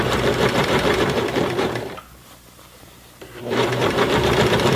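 Baby Lock BL9 mechanical home sewing machine stitching through a thick denim jeans hem, a fast even run of stitches. It stops a little after two seconds in and starts stitching again about a second and a half later.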